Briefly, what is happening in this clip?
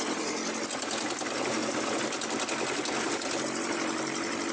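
Jeep engine running as it drives over a sandy desert track, heard from inside the cab.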